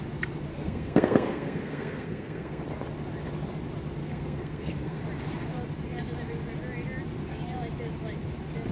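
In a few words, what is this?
fireworks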